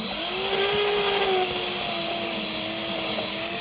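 Power drill with a 1/4-inch bit running slowly, starting the pilot hole for a gooseneck hitch in a pickup bed. Its motor whine climbs a little in pitch within the first half second, holds steady, and stops with a click just before the end.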